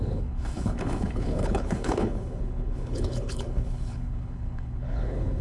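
Small clicks and rustles from bottles being handled over a cardboard box, with a sharp click about two seconds in, over a steady low hum.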